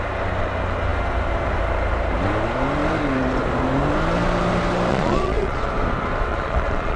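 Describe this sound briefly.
Can-Am Maverick X3 side-by-side's turbocharged three-cylinder engine running under way, its revs rising and falling a few times over rough road noise.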